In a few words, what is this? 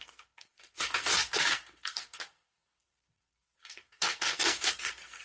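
paper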